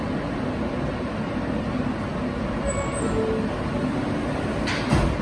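Subway car doors sliding closed and shutting with a thud about four and a half seconds in, over the steady hum of the stopped train.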